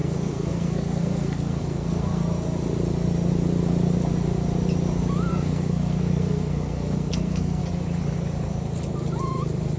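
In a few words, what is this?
baby monkey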